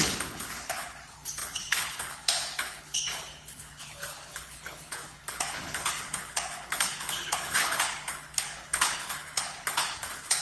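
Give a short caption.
Table tennis balls clicking off paddles and tables in quick, irregular succession, from several tables in play at once.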